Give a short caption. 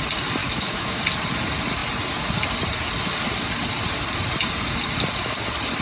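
Water spraying down onto a metal gas grill and splashing and streaming off its lid and control panel.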